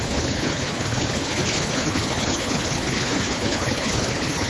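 Muddy flash-flood water rushing in a fast torrent, a loud, steady, unbroken noise of churning water.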